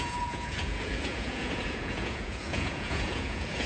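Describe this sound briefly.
Diesel locomotive's air horn sounding a chord of several notes in the grade-crossing pattern: long, long, short.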